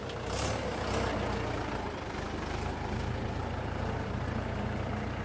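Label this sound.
tractor engine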